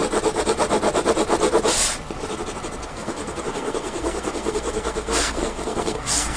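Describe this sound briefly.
Graphite pencil shading on sketchbook paper: faint scratching, with a few separate strokes.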